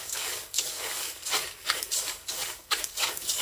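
A whisk stirring dry crushed vanilla wafer crumbs in a stainless steel bowl: quick, repeated scraping and rustling strokes, several a second.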